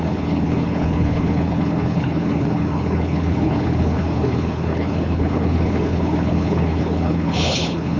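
Narrowboat engine running steadily under way, a low even hum. A brief hiss comes near the end.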